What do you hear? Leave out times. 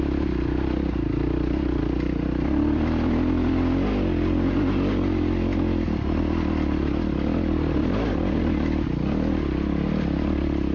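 Yamaha WR450F's single-cylinder four-stroke engine running under load as the dirt bike climbs a loose rocky track.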